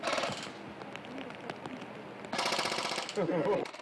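Replica airsoft rifles firing in full-auto bursts of rapid clacking: a short burst just after the start and a longer one, under a second, about two and a half seconds in.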